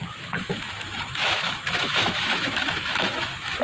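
Close handling noise: scattered small clicks, then a denser run of rustling and clicking from about one and a half seconds in until just after three seconds.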